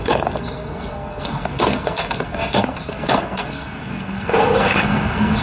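Five sharp clicks and knocks at uneven intervals from wires and parts being handled at the back of a CRT television, followed about four and a half seconds in by a short burst of rustling noise.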